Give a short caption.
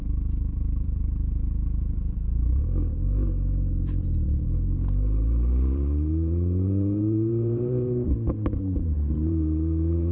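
A supercharged 2005 Mini Cooper S R53 running through an Alta cat-back exhaust and Alta intake, heard close to the tailpipe. It drones steadily while cruising.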